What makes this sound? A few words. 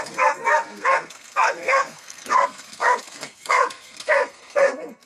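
dog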